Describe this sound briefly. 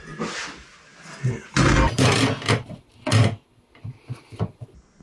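Handling noises of a metal ruler or straightedge and an old shelving board being set down, knocked and slid on a wooden table while the board is measured and marked: several separate knocks and scrapes.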